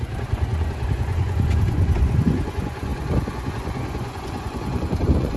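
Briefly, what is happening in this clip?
Motorcycle engine running at low revs, an uneven low rumble.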